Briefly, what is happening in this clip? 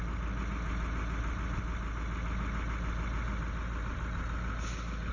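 International DV550 9.0L diesel engine of a 1986 International S1700 truck idling steadily.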